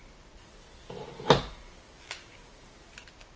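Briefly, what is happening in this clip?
Near-quiet room with a few light clicks and taps of a pen and ruler being handled on a drawing board.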